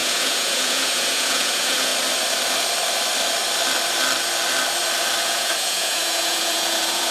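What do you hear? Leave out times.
Shaper Origin handheld CNC router's spindle running at speed setting 4, cutting a pocket in wood with a 16 mm pocketing bit: a steady whirring noise.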